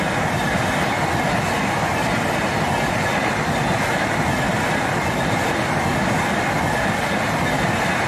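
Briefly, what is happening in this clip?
An Indian Railways WAP7 electric locomotive's horn sounds two long blasts.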